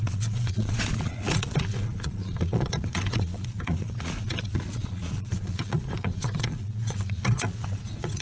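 Scattered light metallic clicks and taps of hands working a nut onto a bolt on a pickup's clutch pedal bracket, over a steady low hum.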